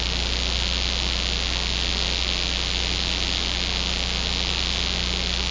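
Steady hiss with a low electrical hum underneath, unchanging throughout: the noise floor of a silent 8mm home-movie transfer, with no other sound.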